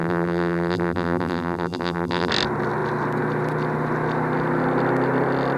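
Subaru WRX turbocharged flat-four engine running at a steady cruise, with tyre and road noise, heard from inside the cabin. Small rattling ticks come and go throughout, with a brief louder rattle about two and a half seconds in.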